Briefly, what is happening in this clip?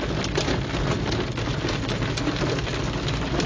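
Heavy rain pelting a car's windshield and roof, heard from inside the cabin while driving: a dense, steady patter of drops over the low hum of the car on the wet road.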